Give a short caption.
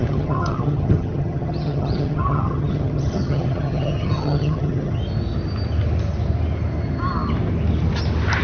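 Outdoor ambience: a steady low rumble.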